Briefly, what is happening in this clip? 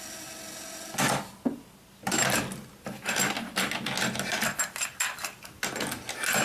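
Mechanical clicks and clunks from the piano-key buttons and cassette door of a Grundig RR240 radio cassette recorder being worked by hand.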